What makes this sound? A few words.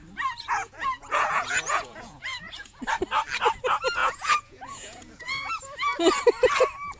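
dog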